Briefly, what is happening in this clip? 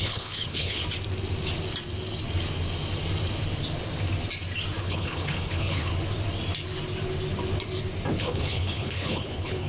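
Chickpeas and potato cubes frying in oil and spice paste in a karahi, sizzling steadily while a metal spatula stirs them, scraping and tapping against the pan over and over.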